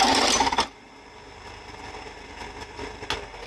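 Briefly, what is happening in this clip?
Benchtop Clarke pillar drill running in separate bursts with a tap in its chuck, power-tapping a thread into a shackle plate.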